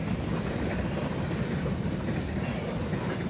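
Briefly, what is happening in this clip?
Empty covered hopper cars of a BNSF unit grain train rolling past close by: a steady, loud rumble with the clickety-clack of wheels over rail joints.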